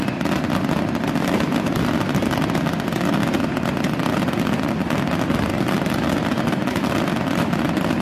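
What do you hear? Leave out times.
Dense, continuous barrage of aerial fireworks: the bangs and crackles of many bursting shells run together into a steady, loud rumble with no gaps.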